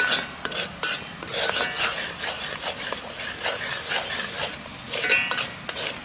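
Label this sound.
stirring spoon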